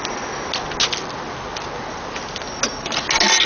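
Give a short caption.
Irregular clicks and knocks from hands handling a Frister & Rossmann 503 sewing machine's extension table and casing.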